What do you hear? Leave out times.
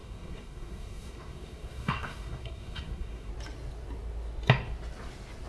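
Irregular wooden clicks and knocks from a wooden chest and a small wooden box being handled, with cloth shifted about.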